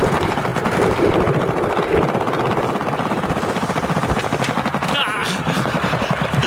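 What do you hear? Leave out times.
Skateboard wheels rolling over tiled plaza paving, a continuous rattling rumble broken by sharp knocks of the board's pops and landings and a scraping grind on a concrete ledge.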